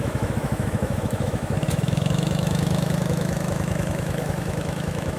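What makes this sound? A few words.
vehicle engine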